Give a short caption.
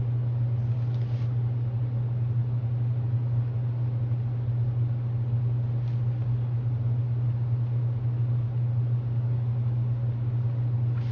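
A steady low background hum, with a few faint light ticks from pen and paper.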